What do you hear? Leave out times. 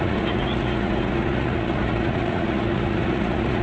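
Goggomobil's small two-stroke twin engine running while the car is under way, heard from inside the cabin together with road noise.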